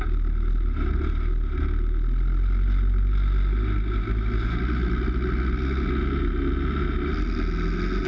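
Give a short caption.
Homemade off-road buggy's engine running steadily while the buggy drives through mud and water, heard close up from on board with mud spraying.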